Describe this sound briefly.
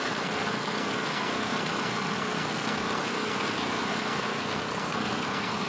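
Vehicle engine idling steadily, an even running sound that holds the same level throughout.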